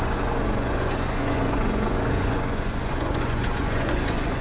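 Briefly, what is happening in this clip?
Motorcycle engine running while riding along a rough dirt track, its pitch rising and falling with the throttle several times, with a few knocks from the bumps.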